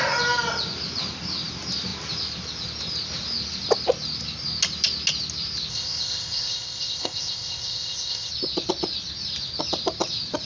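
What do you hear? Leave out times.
Aseel chickens clucking in short calls scattered throughout.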